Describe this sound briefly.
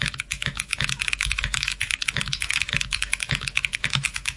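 Fast continuous typing on a Luminkey65 65% custom mechanical keyboard with lubed and filmed Cotton Candy tactile switches, a PC plate, plate foam and GMK keycaps.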